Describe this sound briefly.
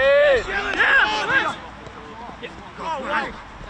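Footballs being kicked on a grass pitch, a few sharp thuds.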